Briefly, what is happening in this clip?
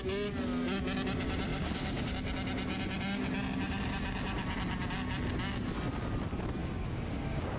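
Yamaha YZ125 two-stroke dirt bike engines running hard under throttle at close range.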